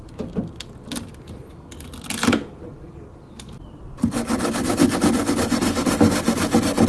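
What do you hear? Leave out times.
Nippers snipping and prying the glued plastic drain-hose end off a washing machine's drain outlet: a run of sharp, irregular clicks and snaps.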